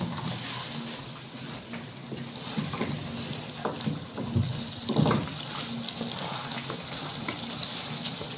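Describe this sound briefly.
Chicken in a thick white masala gravy sizzling steadily in a kadhai at its final stage of cooking, with a wooden spatula and ladle stirring and scraping against the pan now and then.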